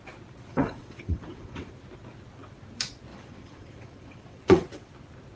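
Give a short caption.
A handful of soft, sharp clicks and smacks from eating with the fingers, as lips and teeth work meat off a fried chicken wing bone, over near silence.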